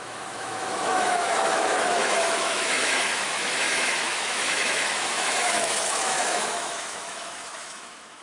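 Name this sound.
train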